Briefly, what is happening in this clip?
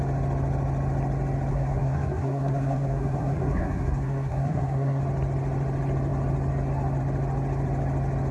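Light helicopter in flight, heard from inside the cabin: the engine and rotor make a steady, unbroken drone with a strong low hum.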